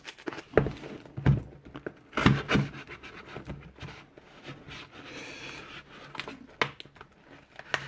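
A knife blade scraping and cutting along the taped edge of a cardboard shipping box, with the cardboard and tape rustling and a few sharper clicks and knocks scattered through as the box is handled.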